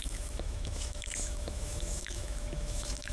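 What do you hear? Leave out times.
Long fingernails tapping and scratching on a hard floor in quick, irregular clicks, close to the microphone.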